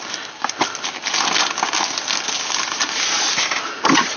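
Clear plastic bag crinkling and rustling as a decal sheet is handled and slid out of it, with a louder crackle about four seconds in.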